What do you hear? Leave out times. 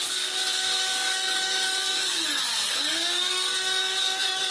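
Electric blade coffee grinder grinding toasted jasmine rice into powder.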